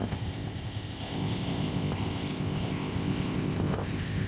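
Wind buffeting the microphone on the open deck of a passenger ship under way, over the rush of water from its wake. The wind grows louder about a second in.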